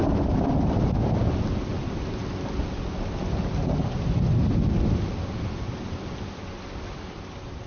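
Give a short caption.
Thunderstorm with steady heavy rain and rolling thunder.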